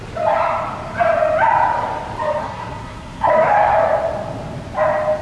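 A hog-hunting dog barking in a string of drawn-out barks, about seven of them. It is baying, the sign that the dog has found a hog.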